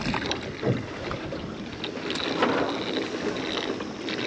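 Small fishing boat on the water in wind: wind buffeting the microphone, with scattered light knocks and rustles on the boat.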